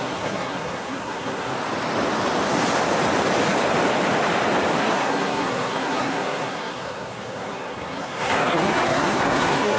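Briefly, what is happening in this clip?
Small ocean waves breaking and washing up a sandy beach.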